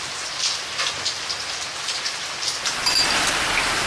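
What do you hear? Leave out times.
Steady rain falling, a soft even hiss with scattered drip ticks.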